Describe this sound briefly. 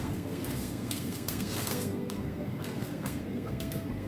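A plastic piping bag rustles and crinkles a few times as gloved hands squeeze marshmallow paste through a leaf tip. Under it runs a steady low hum.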